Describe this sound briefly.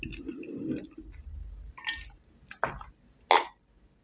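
Close-up wet chewing of rice and chicken in red chilli sauce, with moist smacking and crackly mouth clicks for most of the stretch.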